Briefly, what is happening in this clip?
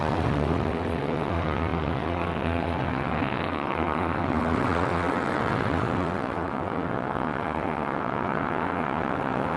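Cessna 337 Super Skymaster's front and rear twin piston engines and propellers at takeoff power, a loud, steady engine drone through the takeoff roll and climb-out.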